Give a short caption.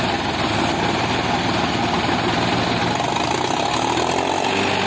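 Diesel engines of two tractors, a Farmtrac 60 T20 among them, running hard under load as the chained tractors pull against each other in a tug-of-war.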